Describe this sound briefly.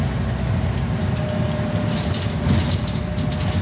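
Scania N94UB single-deck bus heard from inside the passenger saloon while driving: a steady low engine drone with a fainter whine that rises and falls with road speed, and occasional clicks and rattles.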